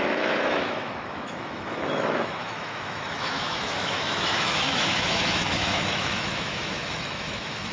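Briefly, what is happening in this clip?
A 1964 Chevy pickup's engine running as the truck drives up the road towards the listener and pulls up close. It grows louder as the truck nears, with a couple of brief swells early on.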